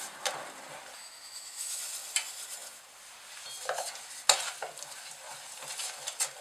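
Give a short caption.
A plastic spatula stirring thick strawberry puree in a stainless steel pot, with repeated clicks and knocks against the pot and wet scraping.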